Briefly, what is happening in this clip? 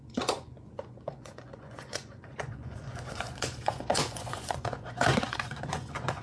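Hands tearing open a cardboard Donruss Optic trading-card blaster box and handling its foil card packs.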